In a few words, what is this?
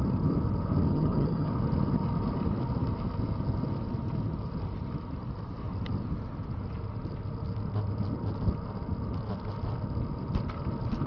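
wind noise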